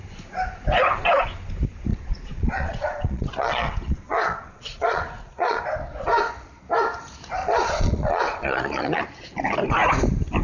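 Pit bull puppies play-fighting, giving short, repeated barks, about one or two a second.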